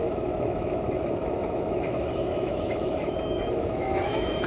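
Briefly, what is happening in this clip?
Small electric motors and gearboxes of radio-controlled toy construction machines, a wheel loader and bulldozer, running with a steady grinding rasp, with short motor whines that switch on and off and change pitch as the machines move and work their buckets.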